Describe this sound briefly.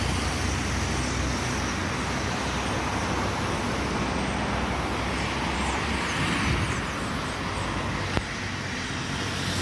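Road traffic going past close by.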